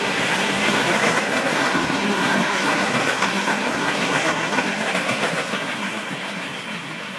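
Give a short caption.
Freight train hopper cars rolling past on steel wheels and rail, a steady rumble and clatter.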